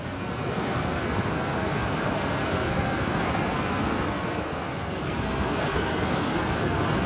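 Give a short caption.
Swollen, muddy mountain river in spate rushing over rocks, a loud steady rush of water; the river is at peak flow.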